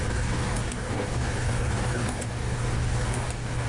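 Steady low electrical hum with background hiss, broken by a few faint computer mouse clicks, roughly in pairs, as points are picked and a constraint is applied in the CAD program.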